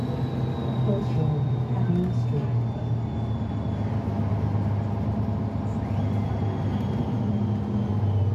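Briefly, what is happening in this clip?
Inside a New Flyer Xcelsior XD40 diesel transit bus under way: engine and drivetrain drone, its pitch shifting as the bus speeds up and slows, with road noise.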